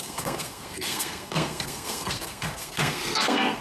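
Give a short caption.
A hand pressing and patting a ball of egg pasta dough flat on a kitchen benchtop.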